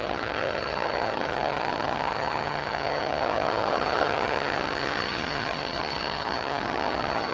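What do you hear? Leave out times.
Airbus A330-200 jet engines running at taxi thrust as the airliner taxis close by.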